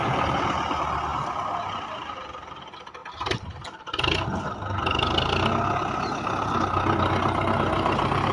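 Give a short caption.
Belarus tractor's diesel engine running steadily while it works a front-loader shovel.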